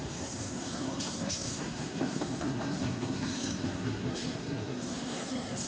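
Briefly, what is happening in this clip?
Norfolk Southern double-stack intermodal freight train rolling past: a steady loud rumble and rattle of the well cars' wheels on the rails, with thin high-pitched wheel squeal coming and going and scattered clacks.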